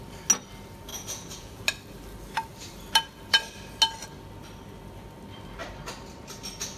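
A metal serving spoon clinking against a ceramic bowl while chickpea curry is spooned in: about six sharp, ringing clinks in the first half, then only a low background.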